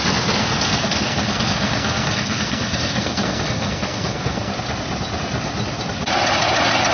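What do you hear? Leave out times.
Antique Case tractor engines working under load, pulling a gang plow: a steady, rhythmic engine beat.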